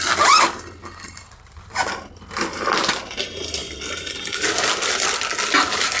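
Rustling of new clothes and their plastic packaging being handled, with two short sharp clicks.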